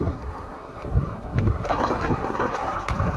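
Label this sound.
wind and waves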